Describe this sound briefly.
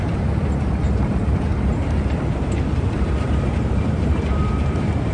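Bucket wheel excavator running while digging: a steady, loud mechanical rumble with a low hum and scattered faint clanks.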